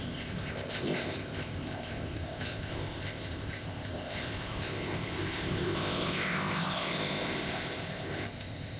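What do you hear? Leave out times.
An engine running steadily.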